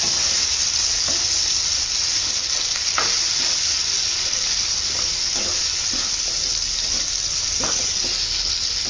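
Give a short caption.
Chopped vegetables and ground spices sizzling in hot oil in a nonstick wok as a tempering for sambar, a steady hiss.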